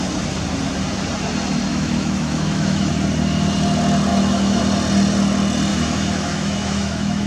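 A steady engine drone, a low hum that grows louder toward the middle and eases off near the end.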